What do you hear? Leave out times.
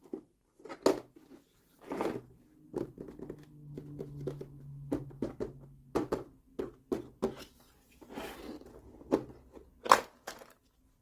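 Hard plastic case and its plastic tray insert being handled: lid and clasps opening.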